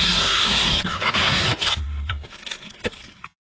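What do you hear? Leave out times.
Cordless drill spinning a wire brush against the inside of a differential carrier housing, running with a steady whine.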